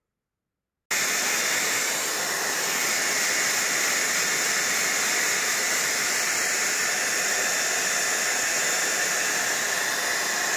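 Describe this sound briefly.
Dead silence.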